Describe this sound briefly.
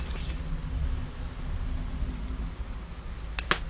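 Scissors snipping faintly through the edge of a laminated plastic pouch: two runs of quick cuts with a few single snips between them.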